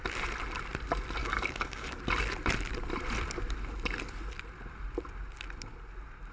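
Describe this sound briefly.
Hobie Cat catamaran hull pushing upwind through choppy water: a steady rush of water along the hull, with irregular slaps of waves and spray against the hull and the camera.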